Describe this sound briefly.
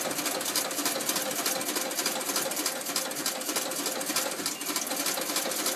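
Automatic incense-stick making machine running.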